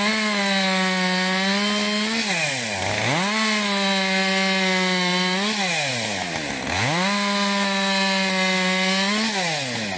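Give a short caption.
Husqvarna 550 XP G Mark II two-stroke chainsaw making repeated crosscuts in a frozen spruce log.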